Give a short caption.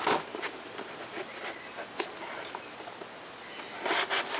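Scissors slicing through the factory seal sticker on a cardboard CPU box, with crackling and sharp clicks as the box is handled.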